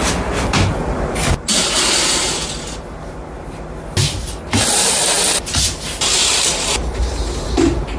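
Household handling noises: a few scattered knocks and clicks, with two short rustling swishes.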